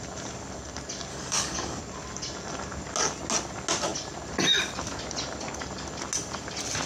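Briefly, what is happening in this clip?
A metal spoon and ladle clinking and scraping against an aluminium soup pot as water spinach is pushed down into the soup. The clinks are scattered and irregular, bunching up and sharpest late on, over a steady faint hiss.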